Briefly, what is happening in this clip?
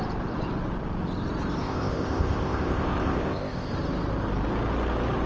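Go-kart motor running loud and close during a race, over a heavy low rumble.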